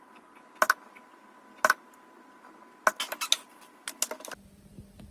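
Light, sharp clicks and taps, about one a second and then a quick flurry, as the metal needle of a solder paste syringe is dabbed onto the pads of a printed circuit board. Near the end the clicks stop and only a faint low hum remains.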